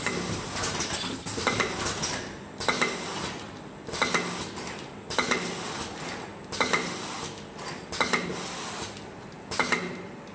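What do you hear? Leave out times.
Ultrasonic ear-loop mask welding machine with its folding and counting conveyor running, its mechanisms clattering and clicking in a repeating production cycle.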